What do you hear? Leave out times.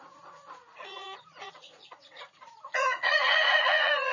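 A kampung chicken flock making a few short clucks and calls.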